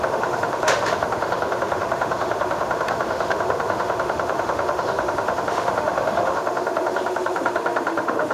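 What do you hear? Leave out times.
LG F1222TD direct-drive washing machine running mid-cycle, a steady machine sound with rapid pulsing over a low hum.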